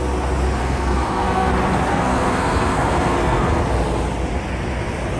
Sound effects > Vehicles
Sun Dec 21 2025 (6)
highway, road, truck